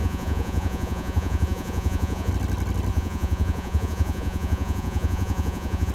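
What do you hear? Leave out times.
An engine running steadily at an even speed.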